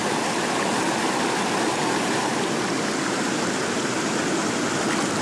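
Fast-flowing river rushing steadily, an even noise of running water.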